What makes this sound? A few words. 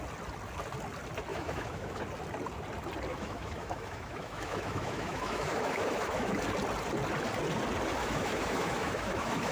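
sea waves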